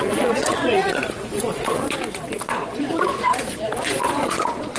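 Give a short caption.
Pickleball paddles hitting the plastic ball during rallies: sharp pops at irregular intervals, over indistinct chatter of players and people around the courts.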